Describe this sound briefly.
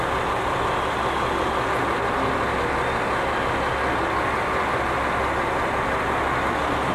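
A diesel railcar's engine running steadily with a low, even rumble as the railcar draws slowly up to the platform and stands.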